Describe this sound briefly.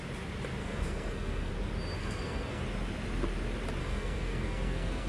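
Steady low motor-vehicle rumble.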